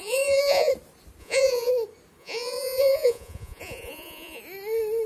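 A baby fussing in short, high-pitched whiny cries, about five of them, each well under a second, with brief pauses between.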